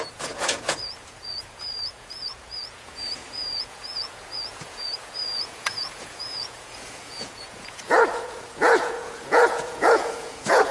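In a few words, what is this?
dog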